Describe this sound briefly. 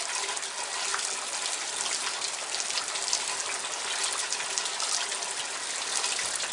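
Steady thunderstorm rain falling, with roof runoff pouring and splashing into half-barrel rain-collection buckets.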